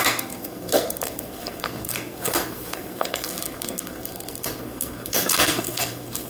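Thin plastic protective film being peeled off a smartphone and handled, crackling and crinkling in short sharp snaps at irregular intervals. The film is a one-piece wrap covering both the front and the back of the phone.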